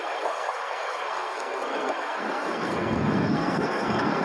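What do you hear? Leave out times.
City street ambience: a steady wash of traffic noise.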